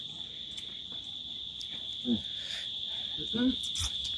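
Insects chirring in a steady, unbroken high-pitched drone, with a couple of brief murmurs of a man's voice about two and three and a half seconds in.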